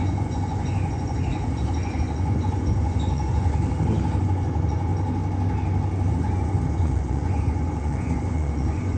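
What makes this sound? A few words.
otter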